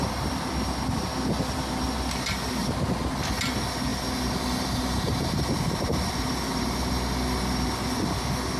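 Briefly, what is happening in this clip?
JCB 18Z-1 mini excavator's diesel engine running steadily under hydraulic load as the machine tracks and works its boom and arm, the engine and hydraulic tone shifting as the load changes.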